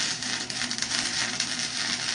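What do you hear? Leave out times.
Wire-feed (MIG) welder arc crackling steadily as a bead is laid on an exhaust V-band fitting.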